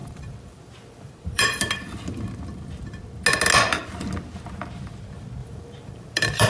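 Metal spoon clinking against a glass bowl while stirring oiled black olives: three sharp, ringing clinks about two seconds apart, with faint shuffling of the olives between.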